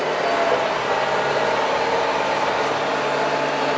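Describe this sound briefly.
Tractor diesel engine running steadily under load while pulling a rotary tiller through overgrown weeds, heard from inside the closed cab.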